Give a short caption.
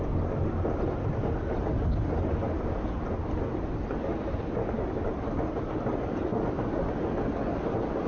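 Heavy rain pouring steadily, with low thunder rumbling underneath in uneven swells.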